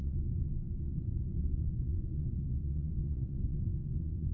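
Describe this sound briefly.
Jet airliner cabin noise after takeoff: a steady low rumble of engines and airflow, heard from inside the cabin.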